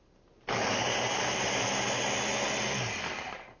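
Food processor with a top-mounted motor head switched on about a second in, running steadily as its blade chops seeded jalapeños fine, then winding down and stopping near the end.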